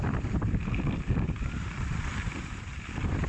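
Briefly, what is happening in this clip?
Wind buffeting the microphone of a skier moving at speed down a groomed piste, a steady low rumble.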